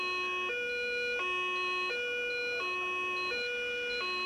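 Fire truck's two-tone siren, alternating steadily between a high and a low note about every three-quarters of a second.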